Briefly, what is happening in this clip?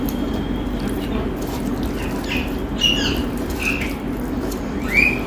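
A stainless steel bowl is scraped and tapped as ridge gourd in poppy-seed paste is emptied onto rice.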